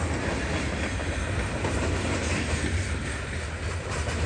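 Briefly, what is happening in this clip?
Diesel freight train passing close by.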